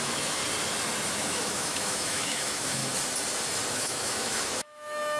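Busellato CNC machining centre running as it routes a wooden door panel: a loud, steady rush of spindle and dust-extraction noise with a few faint high squeaks. Near the end it drops out briefly and comes back as a steady whine of several held tones.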